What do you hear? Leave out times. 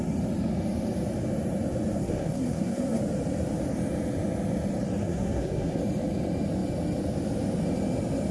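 DIY waste oil burner firing a long flame, with a steady, loud rushing noise of burning oil and forced air that holds even throughout.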